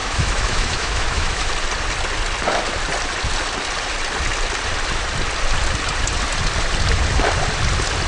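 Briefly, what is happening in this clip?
Steady rush of mountain water running over rocks.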